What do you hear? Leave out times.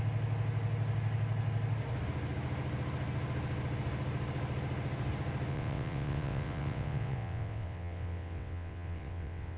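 2006 Cummins ISX15 diesel engine heard from inside the truck cab: it idles.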